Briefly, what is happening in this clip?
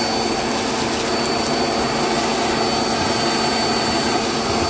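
Vacmaster vacuum cleaner running steadily, drawing air through its hose and wand along the carpet edge. Its motor gives a continuous whine over the rush of air.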